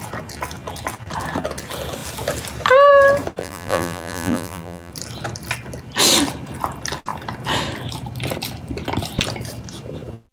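Boxer dog chewing and crunching a cone treat, with scattered small clicks of the bites and a louder crunch about five and a half seconds in. A short vocal sound comes about two and a half seconds in.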